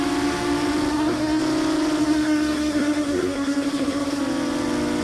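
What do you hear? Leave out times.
Blackout Mini H FPV quadcopter's brushless motors and propellers whining steadily, heard from its onboard camera.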